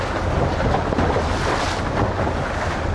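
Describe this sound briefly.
Four-wheel-drive vehicle driving over a rough, muddy, rocky track: steady engine and tyre rumble with wind noise on the microphone.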